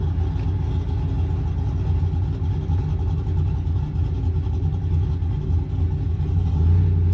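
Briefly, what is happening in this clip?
Cammed LS V8 in a Chevrolet Silverado, heard from inside the cab. It runs steadily at low speed.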